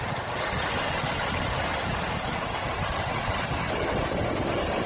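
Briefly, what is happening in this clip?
Sea surf breaking and washing over rocks, with wind buffeting the microphone.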